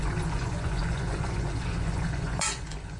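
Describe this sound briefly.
A pot of dry-fish curry simmering on a gas burner, heard as a steady low hum with faint noise.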